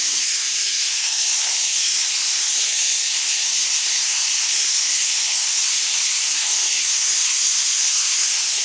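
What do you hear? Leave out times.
Steady rushing hiss of a waterfall's falling water.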